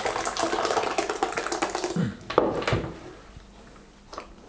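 Thick, creamy tomato mousse mixture pouring and slopping out of a plastic bucket into a plastic bowl for about two and a half seconds, then a single knock about three seconds in.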